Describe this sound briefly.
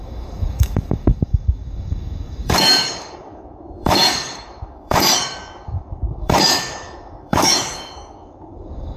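Single-action revolver shots at steel targets.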